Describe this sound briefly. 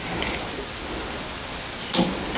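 Metal clicks and knocks from a lathe's four-jaw chuck being turned and adjusted by hand while the workpiece is centered.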